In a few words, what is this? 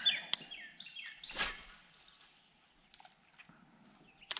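bird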